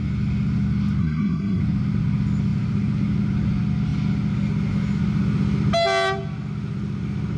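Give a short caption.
A freight train approaching, its low engine rumble building steadily louder.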